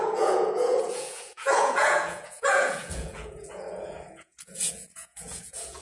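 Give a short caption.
Dogs barking in a shelter kennel, in repeated bursts with short pauses between them.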